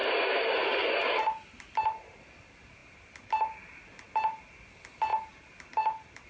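Yaesu FT-817ND transceiver: a burst of receiver hiss from its speaker that cuts off after about a second and a half, then a string of short key beeps, about six of them at uneven intervals, as its buttons are pressed.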